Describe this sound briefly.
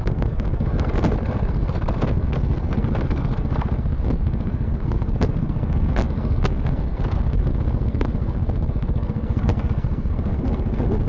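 Motor scooter under way, its engine running steadily under a loud, constant rumble of wind on the microphone.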